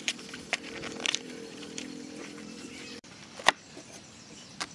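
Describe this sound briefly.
Steel cleaver chopping a banana blossom on a wooden cutting board: a long string of sharp, irregular knocks, some in quick runs.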